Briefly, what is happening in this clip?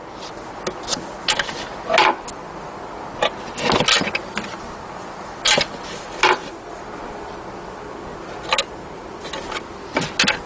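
Antique sewing machine's wooden case and fittings being handled. A quiet stretch of faint ticks.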